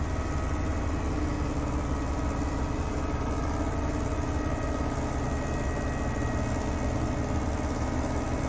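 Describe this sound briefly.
Dynapac single-drum road roller's diesel engine running steadily, heard close up.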